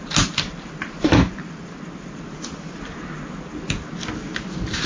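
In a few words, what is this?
scissors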